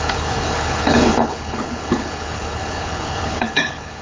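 Glass shelf pane knocking and clattering as it is handled and set down across blocks on a bench: a cluster of clatter about a second in, then a sharp double knock near the end. A steady hum runs underneath.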